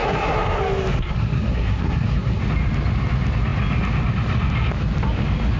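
Steam locomotive whistle sounding a chord of several tones, cutting off about a second in, over the steady low rumble of the train running on the rails.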